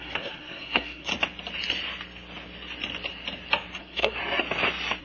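Irregular metallic clicks and clinks of a spark plug wrench working the spark plug out of a Kymco Super 9's two-stroke cylinder head, several a second.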